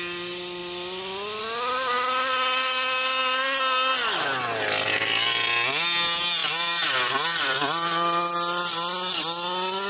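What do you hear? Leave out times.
Rovan LT305 RC truck's small two-stroke petrol engine revving up and down as it drives, its pitch rising and falling with the throttle.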